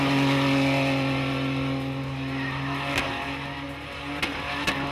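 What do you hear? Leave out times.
Toyota Land Cruiser SUV drifting through a burnout, its engine held at high, steady revs while the tyres squeal.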